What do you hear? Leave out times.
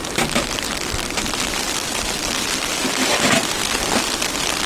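Steady hiss of wind and falling snow, broken by scattered sharp taps and knocks as camping gear is handled.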